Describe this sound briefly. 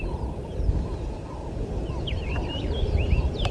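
Several wild birds calling over one another: many short high chirps and trills, with a run of repeated lower call notes.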